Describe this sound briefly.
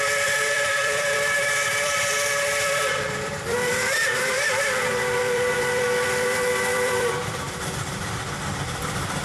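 Steam locomotive's chime whistle sounding three blasts: two long ones and a shorter third, each a steady chord of several notes that wavers in pitch as it is opened and closed. Under it runs the low, steady rumble of the locomotive working toward the camera.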